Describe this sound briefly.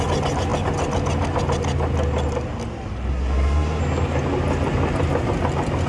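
Diesel engine of heavy earthmoving machinery running hard with a steady clatter.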